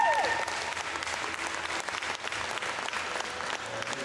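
Audience applauding, with a brief high-pitched call near the start.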